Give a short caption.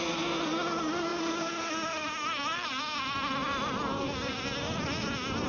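Radio-controlled racing boats running at speed: a steady high motor whine whose pitch wavers up and down as the boats turn and pass, over the hiss of spray.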